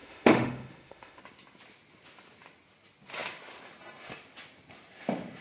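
A sharp knock about half a second in, then scraping and rustling as plastic curtain eyelet rings and cloth are slid along a wooden pole.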